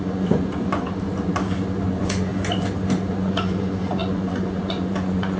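Countersink bit turned by hand in a Leatherman Skeletool CX's bit driver, cutting into a wooden board: faint, irregular clicks, about two a second, over a steady low hum.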